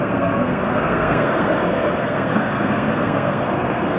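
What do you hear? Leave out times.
Steady wash of river water and small waves, an even grainy rush with no clear engine note.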